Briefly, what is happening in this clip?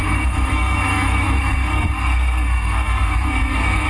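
Single Rolls-Royce Viper turbojet of a BAC Strikemaster heard inside the cockpit: a steady, loud deep rumble with a thin high whine held at one pitch.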